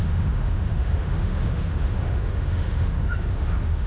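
Loaded bulkhead flatcars of a freight train rolling past, steel wheels on the rails making a loud, steady rumble.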